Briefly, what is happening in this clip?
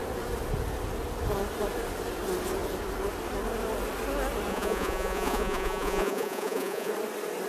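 Many honeybees buzzing together in a dense, steady hum.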